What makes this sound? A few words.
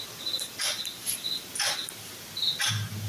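ticking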